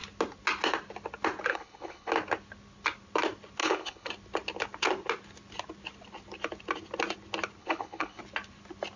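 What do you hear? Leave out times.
Screwdriver work on a hoverboard's plastic body shell: an irregular run of small clicks and taps as screws and the shell are handled, with a faint steady hum underneath.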